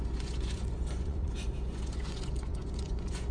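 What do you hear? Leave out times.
Eating in a car.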